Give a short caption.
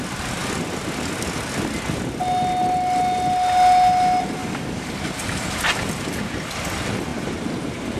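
Boat's outboard motor running steadily under way, with wind and water noise.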